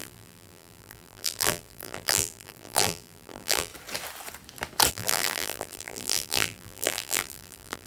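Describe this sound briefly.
Hands squeezing, stretching and folding glossy slime, making a run of sharp, wet clicks and pops.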